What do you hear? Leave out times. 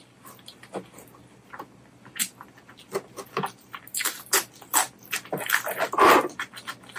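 Close-miked eating sounds: wet chewing and lip smacks with scattered sharp clicks, from mouthfuls of mutton curry and rice.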